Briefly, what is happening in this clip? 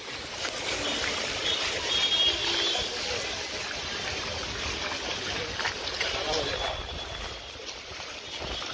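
Footsteps wading and splashing through ankle-deep floodwater on a street, with people's voices around.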